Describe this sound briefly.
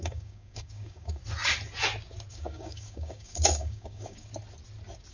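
Small metallic clicks and scrapes of a flywheel puller being handled against the flywheel while its bolts are threaded in by hand.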